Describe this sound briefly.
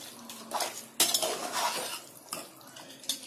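Spatula stirring and scraping chicken curry in an aluminium pot, with repeated scrapes and knocks against the metal.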